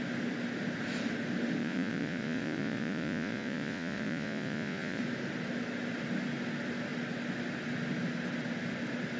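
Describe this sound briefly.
Steady low mechanical hum over an even hiss, with a couple of faint sharp ticks.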